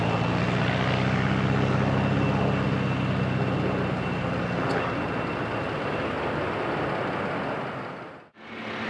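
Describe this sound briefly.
Bombardier Challenger 350 business jet's twin turbofans passing by.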